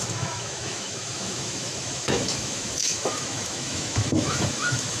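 Kitchenware being handled: a few scattered knocks and clatters of a plastic tub and a metal cooking pot as chopped ingredients are put into the pot, over a steady background hiss.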